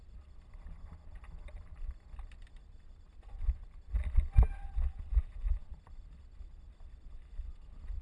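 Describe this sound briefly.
Mountain bike riding over a rocky trail, heard through the onboard camera.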